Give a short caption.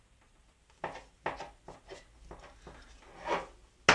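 Kitchen knife cutting through bread dough on a wooden board.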